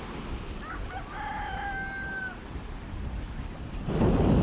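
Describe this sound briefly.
Strong wind buffeting the microphone.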